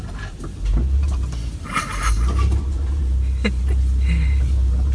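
Low, steady rumble of a vehicle driving slowly along a forest dirt track, heard from inside the cabin. There is a brief noisy burst about two seconds in and a single knock a little later.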